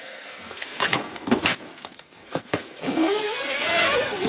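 A door being opened to go outside: a few clicks and knocks, then a long wavering creak about three seconds in.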